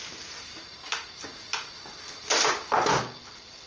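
Plastic cling wrap being pulled off its roll: a few light clicks, then two loud crinkling pulls a little past halfway.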